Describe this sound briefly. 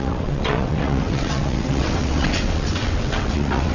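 Fishing boat's engine and deck machinery running steadily, with irregular knocks and clatter from gear and fish being handled, and wind buffeting the microphone.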